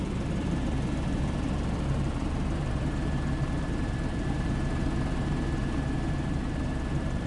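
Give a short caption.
Helicopter in flight heard from inside the cabin: steady drone of the rotor and engine with a thin, steady high whine.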